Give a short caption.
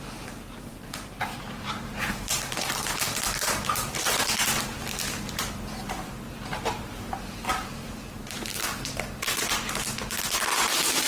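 Soft crinkling and rustling of a clear plastic bag and cardboard packaging as a parcel is opened and a cloth needle case is unwrapped.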